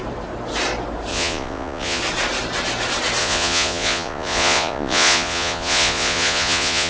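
A hand scrubbing and wiping over wood-look tile, cleaning excess setting material out of the joints, in a string of short rubbing strokes that come quicker through the middle.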